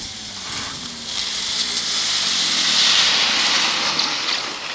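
Taiga Nomad electric snowmobile's track churning through wet, heavy snow, making a hiss of spraying snow that swells to a peak about three seconds in and then fades.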